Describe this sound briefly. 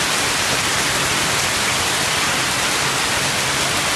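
Steady heavy rain falling on a tiled courtyard and trees, with a few sharp taps here and there.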